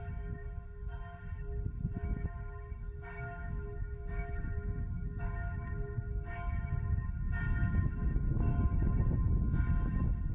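Church bells of a basilica's towers ringing, a strike about once a second over a steady hum from the bells. A heavy low rumble runs underneath and grows louder toward the end.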